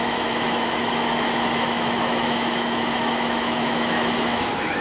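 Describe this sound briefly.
Factory machinery in an industrial robot cell.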